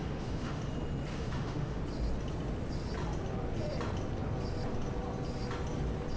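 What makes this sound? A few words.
machinery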